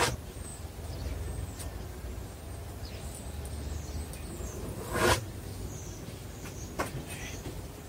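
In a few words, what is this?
background noise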